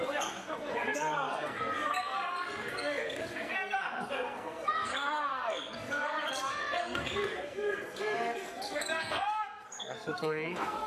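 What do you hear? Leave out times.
A basketball being dribbled and bouncing on a hardwood gym floor, many single thuds through the whole stretch, in a reverberant hall with voices calling out over it.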